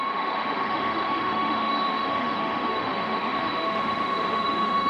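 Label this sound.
aircraft engine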